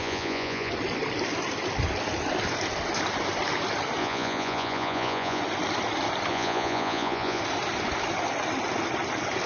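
A small brook flowing steadily: an even, unbroken rush of running water.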